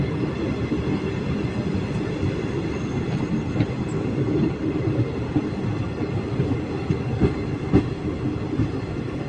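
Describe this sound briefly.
Passenger train of the Kochuveli–Yesvantpur Garib Rath Express running on the rails.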